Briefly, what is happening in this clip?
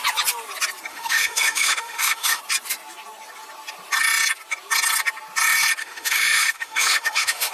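Hand rasp rubbing across the curved end grain of a wooden block in repeated push strokes.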